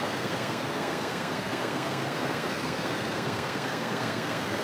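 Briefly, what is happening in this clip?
Jungle stream rushing over rocks below a waterfall: a steady, even rush of water.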